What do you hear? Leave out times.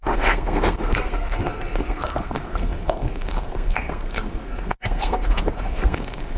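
A person chewing and smacking on soft durian flesh, with many short mouth clicks and smacks throughout.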